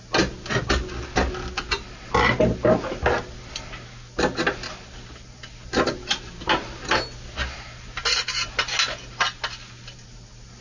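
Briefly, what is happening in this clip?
Pressed-steel toy airplane parts being pried and handled on a workbench: scattered metal clicks, scrapes and light knocks as a screwdriver works at the seam and the fuselage halves are pulled apart.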